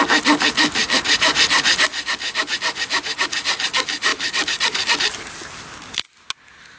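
The small saw blade of a Swiss Army pocket knife sawing through dead, rain-wet Douglas fir in quick, even back-and-forth strokes. The strokes turn softer about two seconds in and stop with a sharp click about a second before the end.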